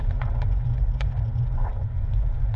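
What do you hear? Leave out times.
Porsche 997's flat-six engine running at low revs, heard inside the cabin as a steady low rumble. Scattered crackles and clicks from the tyres rolling over wet gravel and fallen leaves run over it.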